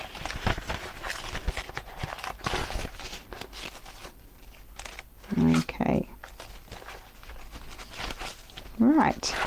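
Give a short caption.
Paper scraps and cut-out paper embellishments rustling and crinkling as they are picked up, shuffled and laid in layers, in a string of soft rustles and small taps.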